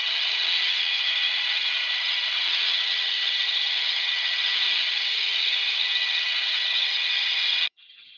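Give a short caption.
Electric paddle mixer running steadily at a constant speed with a steady motor whine, stirring a bucket of self-levelling epoxy.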